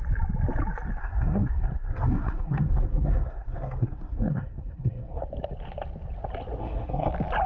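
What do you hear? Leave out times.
Muffled water sounds heard underwater through a camera: a steady low rumble and gurgling with scattered sharp clicks.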